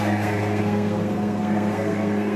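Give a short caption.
A steady engine drone.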